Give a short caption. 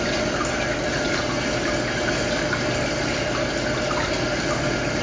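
Steady running water from a saltwater aquarium's circulation, with a constant low pump hum underneath.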